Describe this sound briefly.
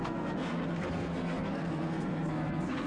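Car engine hum and road noise heard from inside the cabin while driving, sped up to double speed so the drone sits higher than normal. The sound is loud and steady throughout, with a few faint ticks and rattles.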